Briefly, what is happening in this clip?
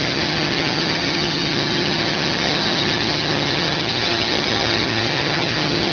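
Engine of a homemade log forwarder running as the loaded machine drives past.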